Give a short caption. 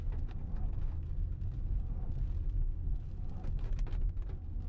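Car driving on a wet road, heard from inside the cabin.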